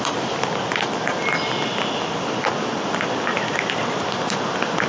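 A small animal eating seed at a feeder: irregular small clicks and taps, a few each second.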